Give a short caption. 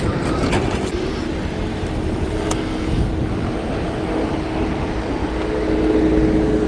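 Wind buffeting the microphone while riding an electric bike at low speed.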